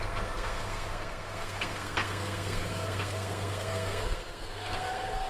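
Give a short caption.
Case IH tractor's diesel engine running steadily under load as it pulls a corn planter through the field, with a thin steady whine over the engine.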